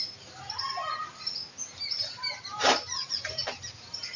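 Small birds chirping in the background, many short high chirps. One sharp click about three seconds in.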